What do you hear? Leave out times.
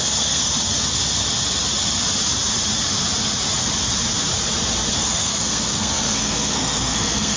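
Steady outdoor background noise: a constant high hiss over a low rumble, with no distinct sounds standing out.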